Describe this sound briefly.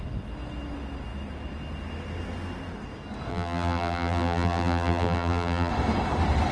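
Trams running on street track.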